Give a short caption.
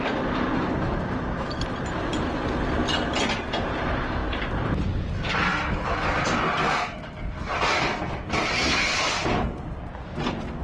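Car-transporter truck running steadily while the trailer's decks are shifted, with scattered metal clicks and knocks.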